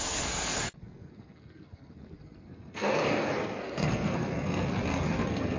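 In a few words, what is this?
building collapse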